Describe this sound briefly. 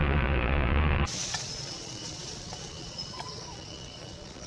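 Outdoor ambience.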